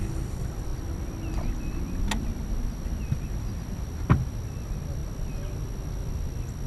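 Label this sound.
fish splash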